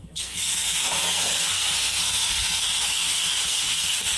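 Rice batter for chitau pitha sizzling as it hits a hot, ghee-greased metal kadai: a sudden hiss about half a second in that holds steady and eases slightly near the end.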